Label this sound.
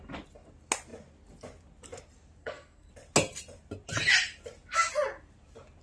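dishes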